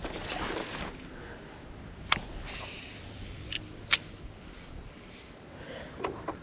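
Baitcasting reel being handled: a few sharp, separate clicks over a low steady rumble of wind and water.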